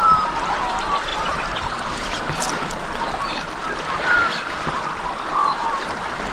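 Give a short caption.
River ambience: a steady rush of water running over a shallow riffle, with scattered short bird calls throughout.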